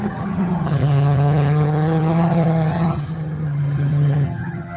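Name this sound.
race car engine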